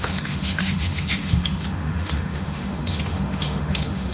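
Soft scattered crackles and clicks of a small crisp fried pastry being picked apart by hand, over a low steady hum.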